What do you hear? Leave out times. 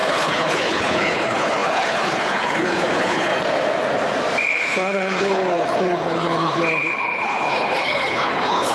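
Ice hockey in an echoing indoor rink: scattered shouts from players and spectators, sticks and puck hitting, and the puck or bodies thudding against the boards.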